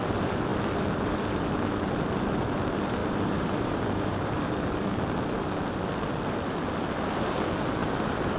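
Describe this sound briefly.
A radio-controlled Extra 260 model plane's motor and propeller, heard from a camera taped to its underside: a steady buzz under heavy wind rush.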